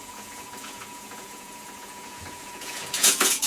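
AKAI 4000DS reel-to-reel tape recorder rewinding with a steady thin whine. A little over two and a half seconds in, the tape end runs off and there is a rapid clatter of clicks as the tension arm drops and trips the auto-stop, shutting the machine off.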